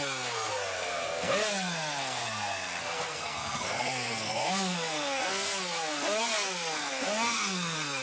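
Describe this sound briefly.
Tuned Kawasaki KDX 200 single-cylinder two-stroke engine with an expansion-chamber exhaust, revved over and over.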